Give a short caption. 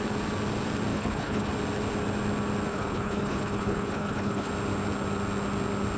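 Motor and propeller of a model airplane heard from on board: a steady hum over a rush of wind.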